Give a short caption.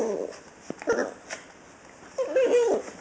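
Dogs' play vocalizations during rough play between a dachshund and a Great Pyrenees.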